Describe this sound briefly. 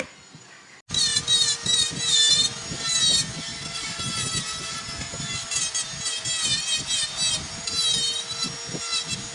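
Handheld electric rotary carving tool grinding into wood with a high squealing whine.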